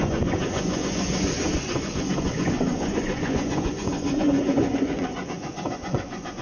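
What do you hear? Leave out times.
Steam locomotive hauling a passenger train passes close by and pulls away.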